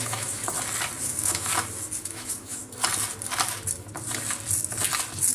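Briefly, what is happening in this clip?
Metal spoon stirring pearl millet seeds in a stainless steel bowl: a continuous dry rustle of tumbling grain with frequent scrapes and clinks of the spoon against the steel.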